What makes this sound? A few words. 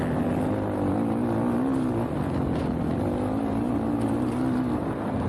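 ATV engine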